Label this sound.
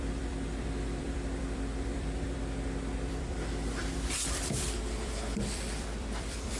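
ratchet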